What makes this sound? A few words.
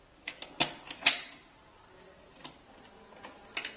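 screen printing press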